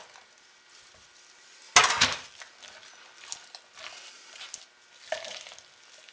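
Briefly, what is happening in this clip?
A utensil stirring and scraping thick, stiffening hot-process soap in a crock pot insert.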